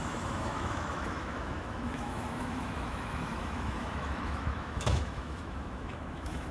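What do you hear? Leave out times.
Tourist road train rolling slowly past over cobblestones: a steady low running rumble from its tractor and wheels.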